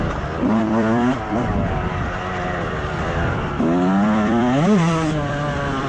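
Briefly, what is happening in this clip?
Motocross bike engine running hard, its pitch climbing and dropping again and again as the throttle opens and closes and the gears change.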